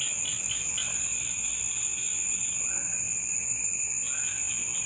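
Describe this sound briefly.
Night insect chorus: crickets chirping in quick pulsed trills over a steady high-pitched insect drone.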